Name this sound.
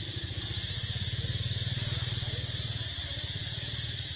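engine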